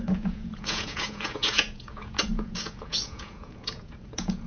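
Eating a Dungeness crab: irregular sharp clicks and crackles of hard crab shell being picked apart and chewed.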